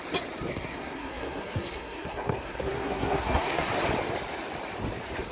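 Sailing yacht's hull pushing through choppy water, waves rushing and splashing along its side, with wind on the microphone. The rush swells to its loudest about two and a half to three and a half seconds in as a bigger wave foams along the hull, and there is a short click near the start.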